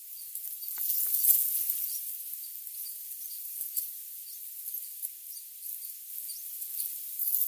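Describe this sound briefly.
Red-whiskered bulbul nestlings begging during feeding.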